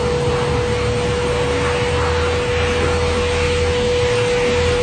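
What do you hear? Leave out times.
A steady machine drone with a constant mid-pitched hum and a low rumble underneath, unchanging throughout.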